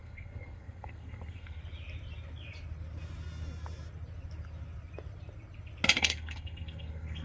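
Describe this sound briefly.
Insects buzzing.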